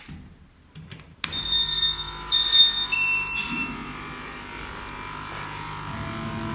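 ORee CO2 laser cutting machine switched on: a sudden start about a second in, a run of high steady tones stepping between pitches for about two seconds, then a steady running hum as the machine powers up.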